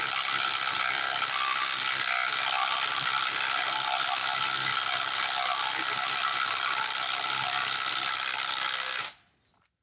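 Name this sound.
impact driver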